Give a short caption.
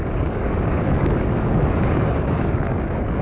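Yamaha X-Max 250 scooter's single-cylinder engine running under way with wind rush.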